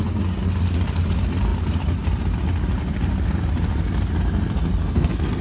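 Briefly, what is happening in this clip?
Steady low rumble of big performance powerboat engines running at low speed on the water.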